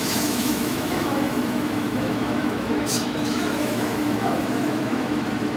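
Eatery room ambience: indistinct background voices over a steady hum, with two brief hisses, cutting off abruptly near the end.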